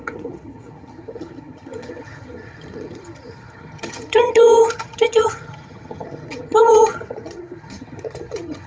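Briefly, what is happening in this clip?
Domestic rock pigeon cooing.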